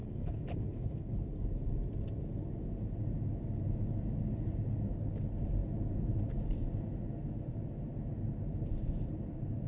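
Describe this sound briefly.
Steady low road and tyre rumble inside a Toyota Estima Hybrid's cabin while driving.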